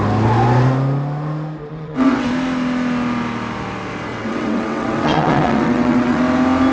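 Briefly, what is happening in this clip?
Film car-chase soundtrack: car engines revving hard and tyres squealing, with cars passing by in falling pitch. The sound changes abruptly with the edits.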